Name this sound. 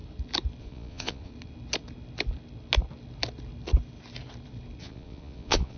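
slime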